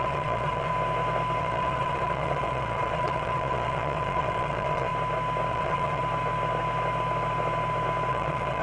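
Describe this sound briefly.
A steady 1 kHz test tone coming through an FM CB receiver, heard over constant hiss and a low hum. This is the signal generator's tone-modulated test signal demodulated by the Skiptech TI4000FM's receiver while its front end is aligned for SINAD sensitivity.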